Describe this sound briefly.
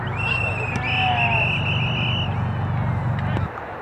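Spectators' voices along the sideline of a youth football field.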